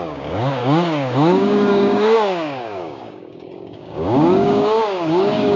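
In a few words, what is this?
chainsaw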